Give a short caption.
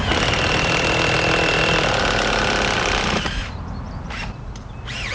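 Cordless drill boring holes into a dead standing tree trunk with a long 6-inch bit. The motor whines in a string of short trigger runs with brief pauses between them, and its pitch sags now and then as the bit loads up in the wood.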